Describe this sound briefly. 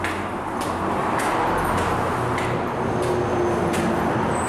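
Steady noise of nearby road traffic.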